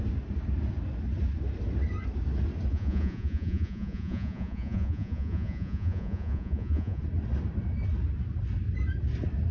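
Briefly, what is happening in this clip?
Freight train cars (tank cars, coil-steel cars and gondolas) rolling past close by: a steady low rumble and clatter of steel wheels on the rails, with brief high squeals dotted throughout.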